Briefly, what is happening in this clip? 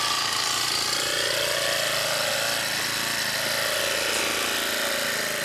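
Small gasoline engine of a portable post driver running steadily.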